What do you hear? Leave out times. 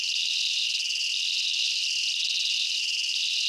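Steady chorus of crickets chirping in an evenly pulsing trill: a looped night ambience track.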